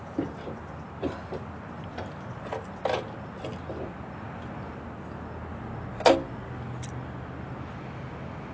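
Scattered metallic clanks and knocks from a Hi-Lift jack and its steel mount being handled, the loudest about six seconds in, over a steady low hum.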